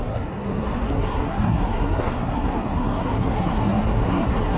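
Steady low rumble of vehicles passing, with no distinct events.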